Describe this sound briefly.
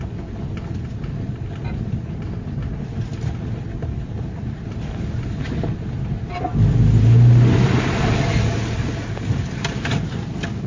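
Toyota FJ Cruiser's V6 engine running as it drives a dirt forest track, heard from inside the cab, with steady low rumble and tyre noise and a few sharp knocks.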